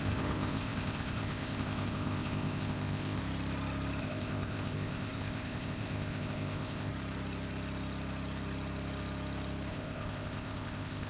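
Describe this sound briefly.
Ford flathead V8 engine of a tractor idling steadily, its speed wavering slightly up and down a few times.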